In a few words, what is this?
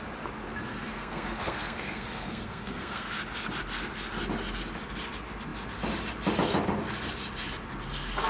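handling noise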